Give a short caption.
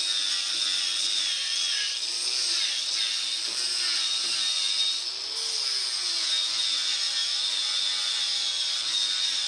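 Angle grinder grinding down welds on a steel truck frame, running steadily with a whine and a high hiss of abrasive on steel.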